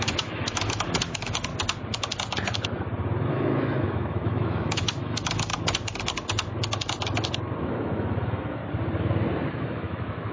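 Motorcycle engine idling with a steady low pulse, overlaid by two spells of fast, rattling clicks: the first from just after the start to about three seconds in, the second from about five to seven and a half seconds.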